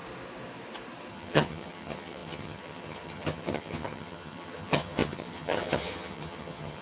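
VHS tapes and their cases being handled: several sharp plastic clicks and knocks, loudest about one and a half seconds in and again at about five seconds, with a brief sliding rustle around six seconds.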